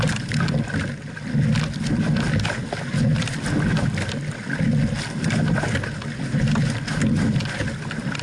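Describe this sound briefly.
A racing double scull under full rowing effort: water rushing and splashing along the hull.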